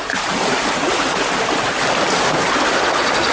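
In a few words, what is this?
ocean waves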